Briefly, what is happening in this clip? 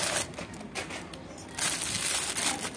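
Plastic packaging crinkling in irregular bursts: a plastic courier mailer and the clear plastic wrap around a pair of slides being pulled open and handled.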